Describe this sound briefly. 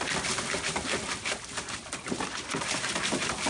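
A dog digging at the water of a plastic paddling pool with its front paws, making rapid, irregular splashes.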